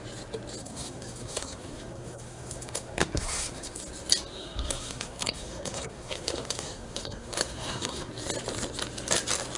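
Trading cards and clear plastic card sleeves being handled: scattered rustles, crinkles and small clicks, over a faint steady hum.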